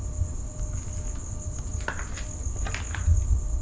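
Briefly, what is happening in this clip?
Crickets chirping in a steady, unbroken, high-pitched night chorus.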